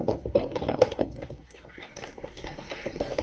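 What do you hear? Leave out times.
Pen rubbing back and forth on a paper worksheet, shading a drawing in runs of quick scratchy strokes broken by short pauses.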